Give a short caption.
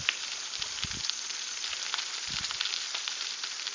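Bicycle tyres rolling over a gravel trail: a steady crackling crunch of small stones with scattered clicks, and a few short low thumps.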